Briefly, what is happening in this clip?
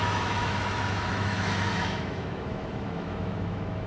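Steady low engine drone of heavy demolition machinery running.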